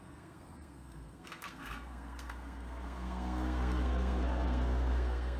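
A few light clicks, then a low whirring rumble that swells for a couple of seconds and fades near the end, like a laptop cooling fan spinning up.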